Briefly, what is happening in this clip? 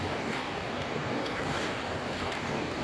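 A wooden stick jabbing and scraping into dry leaf litter and soil, with several short sharp knocks.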